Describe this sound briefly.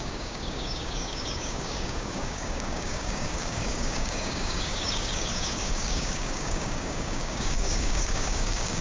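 Wind rustling through a tree's leaves as a steady hiss.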